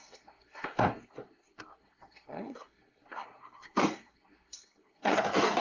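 A few sharp metallic clicks and clunks from a squeeze puller being worked on welded pins in an aluminum body panel to pull out a dent. The loudest knock comes about three and a half seconds in, and a cluster of knocks comes near the end.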